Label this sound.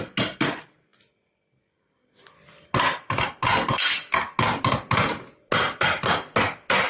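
frost scraping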